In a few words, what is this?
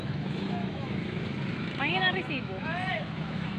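traffic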